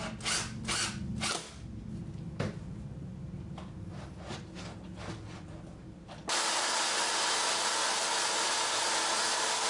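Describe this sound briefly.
A cordless impact driver runs in a few short bursts, driving screws into wood.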